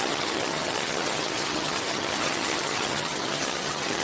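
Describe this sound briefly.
Steady rain falling, an even hiss of drops on surfaces.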